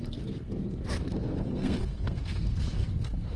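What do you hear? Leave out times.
Steady wind and water rumble on an outdoor camera microphone, with frequent short knocks and clicks from hands handling a fish and gear on a plastic kayak deck.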